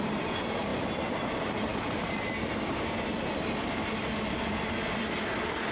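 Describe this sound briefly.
Freight train cars (hoppers, boxcars, an autorack and tank cars) rolling steadily past: the continuous rumble and clatter of steel wheels running on the rails.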